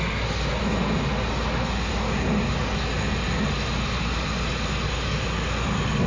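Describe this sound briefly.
Grit blasting: the steady, loud roar and hiss of compressed air and abrasive grit leaving a blast nozzle, stripping rust and paint.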